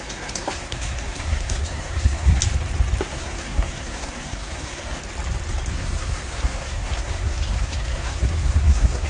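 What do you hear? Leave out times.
Steady spring rain falling on a wet concrete driveway: an even hiss full of small drop ticks, over a low rumble that swells and fades.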